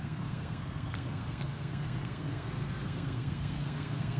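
Steady outdoor background rumble and hiss, with two faint clicks about a second and one and a half seconds in; no monkey calls are heard.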